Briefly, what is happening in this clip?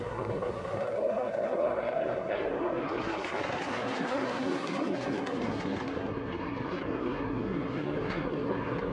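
Dassault Rafale C fighter's twin M88 jet engines running loud and continuous as the jet manoeuvres, the noise wavering up and down in pitch.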